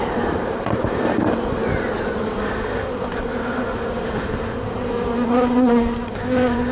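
A honeybee swarm buzzing faintly, a low wavering hum that swells near the end as more bees fly. Two sharp knocks a little over half a second in.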